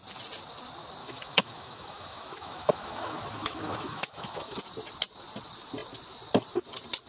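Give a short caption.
Claw hammer prying and knocking weathered deck boards loose from a wooden ramp: many sharp, irregular knocks and cracks. Insects trill steadily and high in the background.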